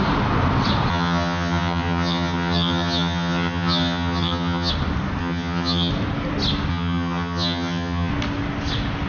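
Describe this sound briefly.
Street traffic: a motor vehicle passes.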